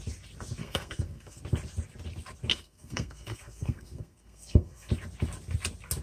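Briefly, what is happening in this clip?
Spatula scraping and clicking against a stainless steel mixing bowl as wet cookie batter is stirred by hand, in an irregular run of knocks and scrapes.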